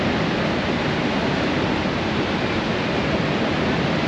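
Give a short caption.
Steady, unbroken roar of Niagara's Horseshoe Falls and the churning water below it, heard from a boat close to the base of the falls.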